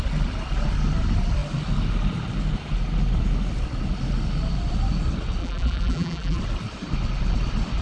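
Low, steady engine noise of a John Deere loader tractor's diesel as it manoeuvres alongside in deep snow, heard from inside a vehicle cab.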